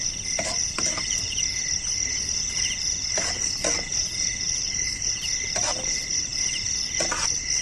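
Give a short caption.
A dense chorus of night insects trilling steadily, with a fast-pulsing high trill above lower steady trills. Now and then a short scrape or tap of a spoon in a wok cuts through.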